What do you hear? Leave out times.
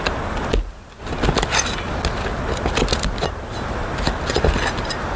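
Flat bar scraping and prying under brittle asphalt shingle tabs to work the nails loose: an irregular run of sharp clicks and scrapes.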